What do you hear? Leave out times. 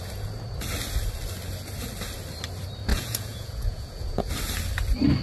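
Outdoor rural ambience: a steady soft hiss with a few faint clicks.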